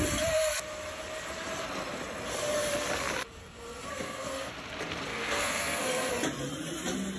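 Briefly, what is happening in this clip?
Electric go-kart with a 3000 W 72 V motor.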